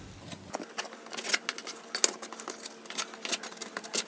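Plastic bench scraper cutting risen yeast dough into pieces on a board: light, irregular clicks and taps starting about a second in.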